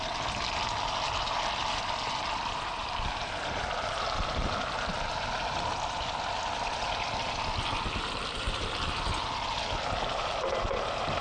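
Chicken and sauce sizzling steadily in a frying pan, with a light knock of the tongs about four and a half seconds in and another brief clatter near the end.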